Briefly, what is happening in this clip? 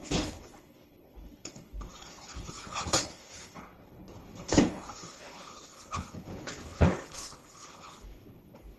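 A spoon clinking and scraping against a stainless steel saucepan in irregular knocks, with lemon juice squirted from a squeeze bottle into the pan.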